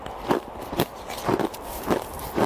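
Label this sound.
ice chewing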